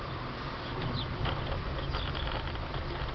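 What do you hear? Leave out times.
Car driving, heard from a dashcam inside the cabin: a steady low road and engine rumble, with faint short high chirps scattered through it.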